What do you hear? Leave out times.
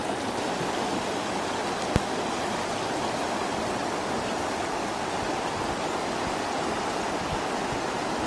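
Shallow river running over stones in a riffle.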